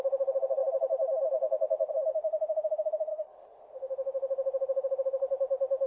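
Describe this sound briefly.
Owls giving long, rapidly pulsed trills, each held on one pitch. Two or three overlap at slightly different pitches.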